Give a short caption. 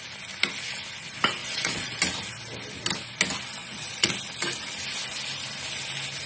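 Diced tomatoes sizzling in hot olive oil in a frying pan.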